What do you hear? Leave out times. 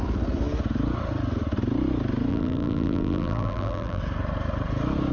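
Dirt bike engine running under way, its pitch rising and falling several times as the throttle is worked.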